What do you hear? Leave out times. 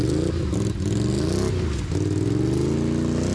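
ATV engine revving as the quad churns through a mud hole with its tyres spinning in the mud.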